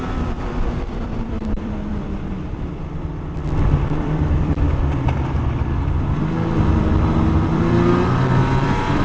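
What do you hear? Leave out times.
Snowmobile engine running while riding along a trail, its pitch rising and falling with the throttle.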